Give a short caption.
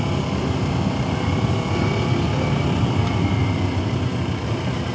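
Sport motorcycle engine heard from the rider's helmet, with wind rush.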